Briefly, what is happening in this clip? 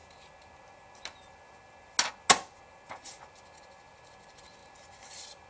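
Irregular clicks, taps and knocks of hard plastic and metal as an Orlit Rovelight RT 400 battery studio strobe and its metal reflector are handled, set down and turned over, coming in several short clusters.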